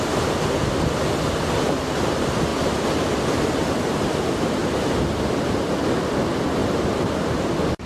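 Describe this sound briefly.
Ocean surf breaking on a sandy beach: a steady, continuous rush of waves.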